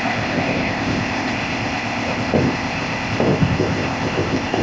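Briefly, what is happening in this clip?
Yanmar AW82V rice combine harvester running steadily as it cuts and threshes rice.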